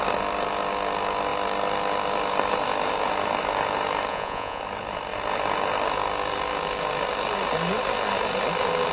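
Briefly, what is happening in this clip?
AM radio receiver tuned step by step across the medium-wave band: steady static hiss with steady heterodyne whistles and weak, distant stations.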